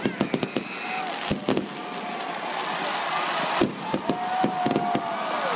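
Aerial fireworks going off in rapid crackling bangs, the sharpest bursts around three and a half seconds in, over a crowd cheering; near the end one long held cheer falls away.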